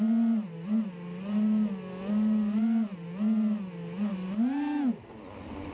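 Brushless motors of a 6S FPV freestyle quadcopter buzzing, the pitch swinging up and down again and again with quick throttle punches. The motors drop away briefly about four and a half seconds in, then spool back up.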